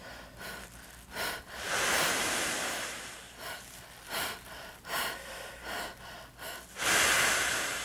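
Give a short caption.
A man blowing up a large clear plastic bag by mouth.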